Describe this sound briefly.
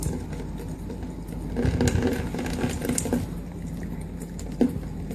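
Cat lapping at a thin trickle from a water dispenser's tap and pawing at it.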